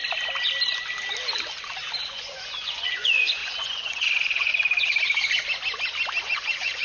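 Birds calling and chirping, with a sharp loud call a little over three seconds in and a long, rapid trill that slowly falls in pitch from about four seconds on.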